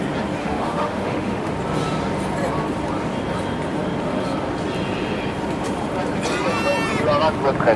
St Vincent de Paul, Paris, France - Inside Gare Du Nord, Paris.
Gare Du Nord, Paris.
Zoom H4N
5 August 2016